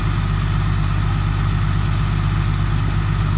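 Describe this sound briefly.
Heavy construction-machine diesel engine running steadily at an even speed: a deep, constant drone with no revving.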